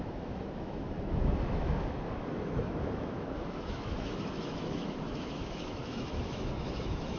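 Sea surf washing and breaking, with wind buffeting the microphone.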